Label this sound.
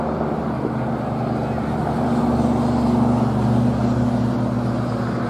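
engine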